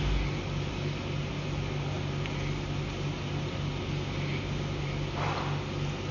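Steady low mechanical hum of room machinery, with a brief low rumble at the start and a short soft rustle near the end.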